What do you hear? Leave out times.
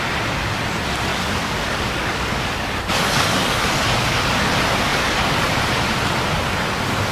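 Small waves breaking and washing up on a sandy shore.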